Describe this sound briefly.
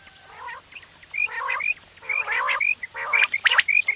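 Quails calling: quick runs of short, high chirping notes mixed with louder, harsher calls.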